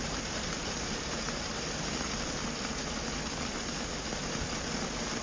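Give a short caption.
Rain falling on a car's roof and windshield, heard from inside the cabin as a steady hiss with a low hum underneath.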